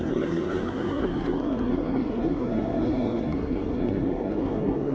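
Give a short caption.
Cat-deleted C7 Corvette Stingray's 6.2-litre V8 exhaust running hard at speed.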